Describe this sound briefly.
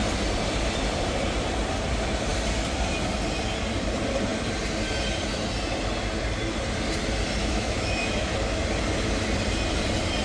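Steady rumble of a freight train's autorack cars rolling past, with steel wheels clattering on the rail and now and then a faint high wheel squeal.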